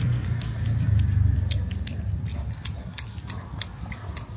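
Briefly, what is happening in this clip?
A baby macaque chewing and biting a piece of food, with many small wet mouth clicks and smacks.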